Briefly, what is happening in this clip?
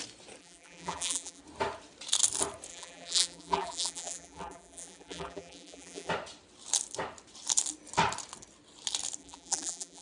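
Crunchy spicy tortilla chips being bitten and chewed.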